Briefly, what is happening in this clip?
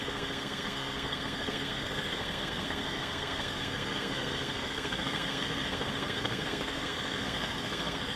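Steady whine of a multirotor drone's motors and propellers, heard close up with no change in pitch.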